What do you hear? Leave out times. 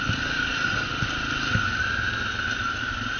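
Can-Am Outlander 400 ATV's engine running steadily as the quad travels over a rough track, with a steady high whine and scattered knocks and rattles.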